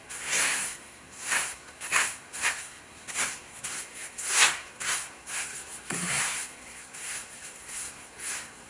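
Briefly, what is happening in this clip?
Thick rust scraped off a steel bayonet blade with a small scraper, flakes crunching away: a dense, continuous scratching.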